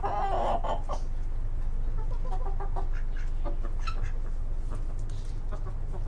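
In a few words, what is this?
chicken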